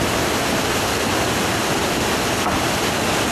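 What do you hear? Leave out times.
A fast river in spate after heavy rain, its white water rushing steadily over rocks.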